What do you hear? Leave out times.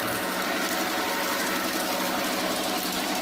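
Garden-railway model train running along its track.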